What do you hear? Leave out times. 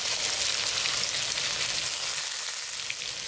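Sliced onions, green chillies and tomatoes sizzling in hot oil in a large metal wok, stirred with a perforated metal spatula.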